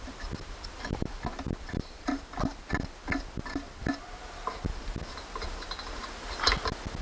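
Irregular light clicks, taps and clinks of a screwdriver and gloved hands working on the plastic shroud and metal parts of a lawnmower engine that is not running, with a sharper clack near the end.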